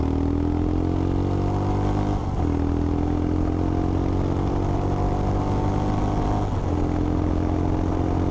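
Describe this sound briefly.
Motorcycle accelerating hard through the gears.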